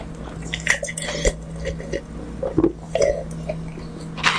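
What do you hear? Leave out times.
Close-miked wet mouth sounds: lip smacks and tongue clicks in quick irregular succession.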